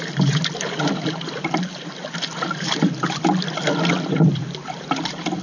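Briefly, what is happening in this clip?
Water lapping and slapping against the hull of a small outrigger boat.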